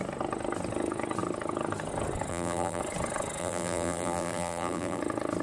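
Flaizer FZ3.5HS 3.5 hp two-stroke outboard motor running steadily with its lower unit in a bucket of water, while being run in.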